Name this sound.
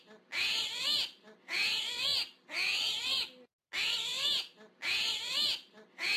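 camel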